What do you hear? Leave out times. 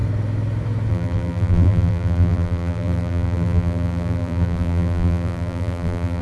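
Honda XL750 Transalp's 755 cc parallel-twin engine running steadily as the motorcycle rides along at low speed, a low, even drone.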